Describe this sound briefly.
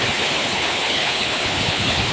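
A large waterfall plunging down a rock cliff into a pool: a steady, loud rush of falling water.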